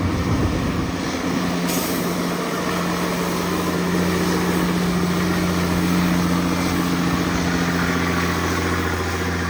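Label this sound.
truck engine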